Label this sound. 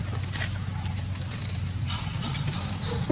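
ambient noise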